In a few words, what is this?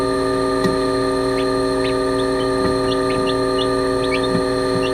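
chick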